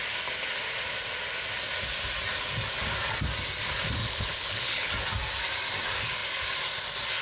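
Thick chicken curry masala sizzling steadily in a stainless steel pot while freshly added potato chunks are stirred through with a silicone spatula, giving soft irregular knocks.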